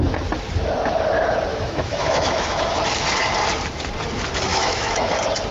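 Milk poured from a plastic jug into a bowl of chocolate puffed-rice cereal: a faint, steady splashing of the stream on the cereal that lasts a few seconds, after a couple of soft knocks near the start.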